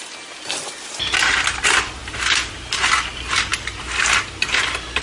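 A spoon scoops and spreads a chocolate-coated cereal-and-pretzel snack mix over parchment paper on a baking sheet, making crunchy rustling scrapes about twice a second. These start about a second in, over a low steady hum.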